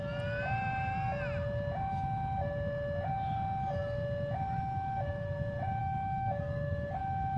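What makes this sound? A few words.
crossing alarm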